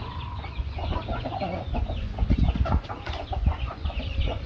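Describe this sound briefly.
Roosters and hens clucking steadily while foraging, with many short calls overlapping.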